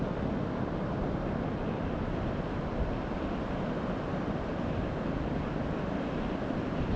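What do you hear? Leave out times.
Ocean surf washing steadily onto the beach, a continuous even rush with no distinct breaks, with wind on the microphone adding a low rumble.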